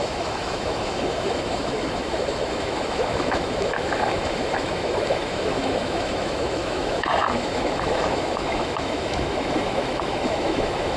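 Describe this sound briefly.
Shallow rocky creek running steadily, with a few sharp splashes and knocks from boots wading through the water.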